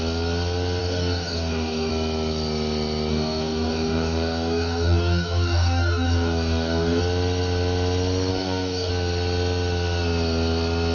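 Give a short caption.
Brush cutter engine running at high speed while its blade rips wooden slats lengthwise. The engine note sags and recovers several times as the wood is pushed through.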